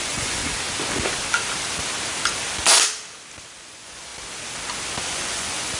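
A single shot from a Benjamin Armada PCP air rifle fitted with a 3D-printed suppressor (baffle design F): one short, sharp crack about three seconds in, measured at about 101 dB. A few faint ticks come before it over a steady hiss.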